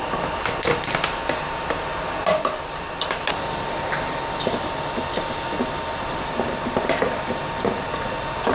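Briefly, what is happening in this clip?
A handheld scraper prying cured resin prints off a resin 3D printer's build plate over a plastic tub.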